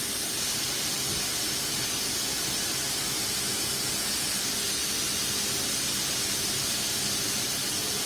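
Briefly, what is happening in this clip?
CNC milling machine cutting a linen phenolic cylinder held in a rotary indexer: a steady hiss over a low hum.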